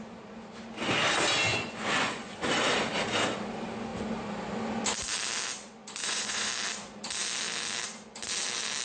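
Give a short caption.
MIG welder tacking expanded steel mesh to its steel frame.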